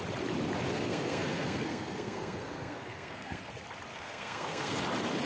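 Light sea waves washing and lapping. The sound swells and fades twice.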